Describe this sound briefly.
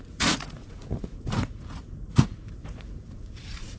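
Snow shovel scraping snow off a metal mesh grill grate.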